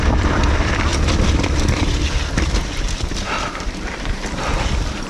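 Mountain bike rolling downhill on a dirt and gravel track: tyres crunching over the loose surface and the bike rattling, with wind buffeting the helmet microphone. The low wind rumble eases off about halfway through.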